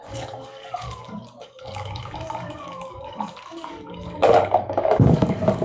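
An orange drink poured from a pitcher into a paper cup: a splashing pour of about a second and a half near the end, the loudest sound. Before it, quieter eating sounds.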